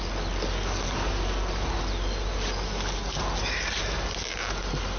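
Buckfast honey bees buzzing steadily around an open hive, with a few faint knocks from the wooden frames and divider board being handled.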